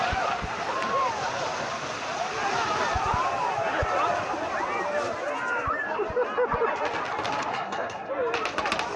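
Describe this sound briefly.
Crowd yelling and screaming around a torito, a bull-shaped frame of fireworks, as it sprays hissing sparks and popping rockets among them.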